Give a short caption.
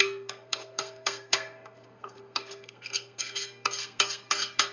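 Metal spoon scraping and knocking against a stainless steel pot while cooked blueberries are scraped out into a glass bowl.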